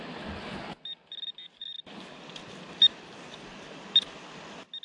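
Short high beeps from a metal detector: a quick cluster of pips, then two louder single beeps, over a steady rushing wind-and-surf noise that cuts out and back in abruptly.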